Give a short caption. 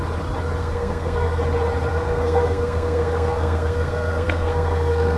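Case IH MX140 tractor running steadily under load while pulling a disc through the soil: a constant droning hum with a steady whine above it and a few faint ticks.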